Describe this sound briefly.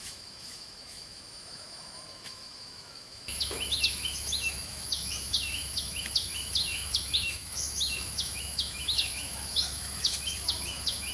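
Steady high-pitched drone of insects.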